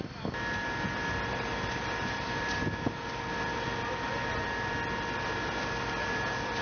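Gusty wind rumble on the microphone for about a second, then a steady engine drone with a high, even whine sets in abruptly and runs on, over a loud rushing noise at a large barn fire.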